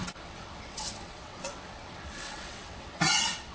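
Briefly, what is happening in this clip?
Short bursts of rustling and clatter from ingredients and containers being handled on the counter.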